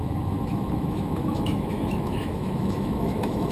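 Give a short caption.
Tennis balls struck by rackets in doubles play.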